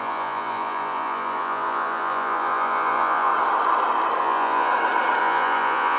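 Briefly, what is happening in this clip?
Bachmann OO-gauge Class 40 model's ESU LokSound decoder sound played through 27 mm round speakers.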